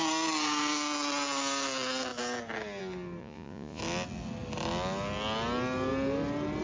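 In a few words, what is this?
ATV engine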